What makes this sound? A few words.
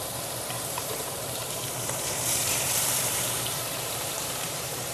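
frying steak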